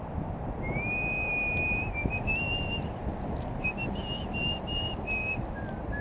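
A person whistling a slow tune: held notes stepping up and down in pitch, starting about half a second in, with a short break in the middle. Under it runs a steady rumble of wind on the microphone.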